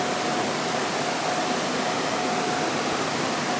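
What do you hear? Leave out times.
Natural stream of clear water babbling, a steady, even rush of flowing water.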